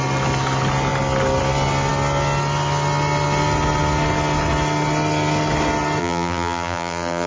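Ski-Doo snowmobile engine running steadily while riding along a snowy trail, its note easing off a little near the end.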